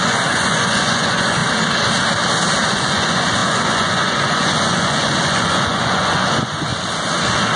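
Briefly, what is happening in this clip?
Grass-cutting mower's engine running steadily.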